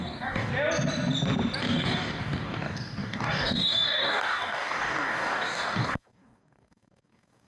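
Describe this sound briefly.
Basketball game on a hardwood gym floor: the ball bouncing and thudding among players' indistinct shouts and calls.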